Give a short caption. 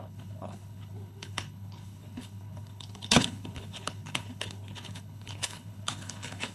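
Cardboard box and packaging of a contact grill being handled while it is unpacked: scattered clicks, knocks and crinkles.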